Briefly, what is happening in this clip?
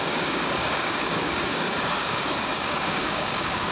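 JCB 3DX backhoe loader's diesel engine running steadily under load while the backhoe arm digs.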